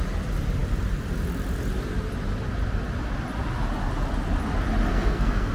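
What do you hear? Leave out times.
Street traffic: a steady low rumble of road vehicles.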